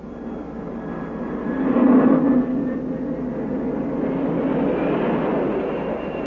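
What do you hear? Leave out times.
Lockheed F-104 Starfighter's General Electric J79 turbojet running up on the ground: a steady rushing roar with a high whine that climbs in pitch as the sound builds.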